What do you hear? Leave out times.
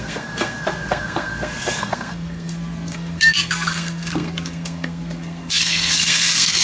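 Spice paste frying in hot oil in a wok.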